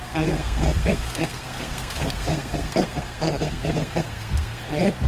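Vervet monkeys chattering: a continuous run of short calls, several a second. It is the agitated chatter of a troop displeased at other monkeys sitting close to its enclosure.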